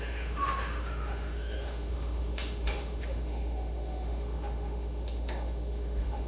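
A steady mechanical hum with a few sharp, light clicks of a cooking utensil against a frying pan.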